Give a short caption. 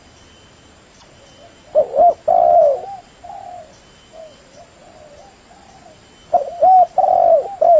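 Spotted dove cooing: about a dozen short phrases of a few low coos each.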